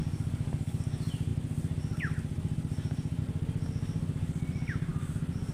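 An engine running steadily, a low, fast, even throb. Short high falling chirps come through over it about three times.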